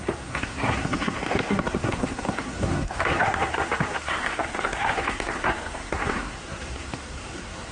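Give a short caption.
Horses' hoofbeats on dry ground.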